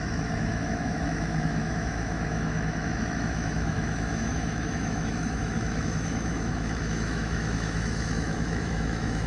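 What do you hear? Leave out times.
Rice combine harvester running steadily while it cuts rice: a constant, even engine drone with no change in pace.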